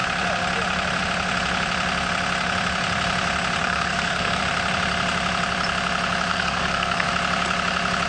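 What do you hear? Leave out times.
John Deere tractor's diesel engine running steadily as it pulls a tractor-mounted potato digger through a potato row.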